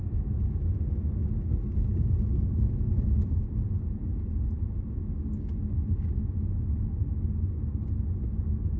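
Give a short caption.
A car driving along the road: a steady low rumble of engine and tyres.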